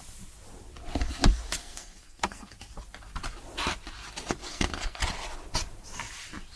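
Paper rustling and soft taps as fingers handle and turn a page of a hardcover picture book, with one louder tap about one and a half seconds in.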